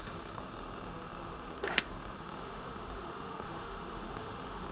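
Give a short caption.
An OEX Tacana gas camping stove's burner hissing steadily.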